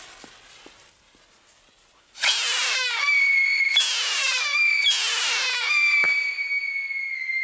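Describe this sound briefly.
Tolle Lola whistling rockets (VPI/Weco) launching.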